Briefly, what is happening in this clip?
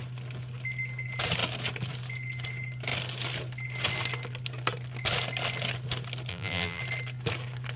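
Parchment paper and the foil under it crinkling and rustling in irregular bursts as a gloved hand tosses sauce-coated cauliflower florets.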